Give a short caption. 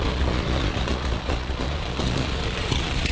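A jet engine on a show school bus fires two loud blasts.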